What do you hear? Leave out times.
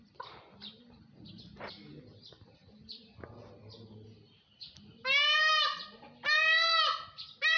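Male Indian peafowl (peacocks) calling.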